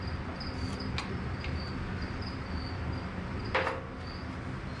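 An insect chirps steadily, a short high chirp repeated a few times a second, over a faint background hum. A light click comes about a second in and a sharper knock near four seconds, from work on the tractor.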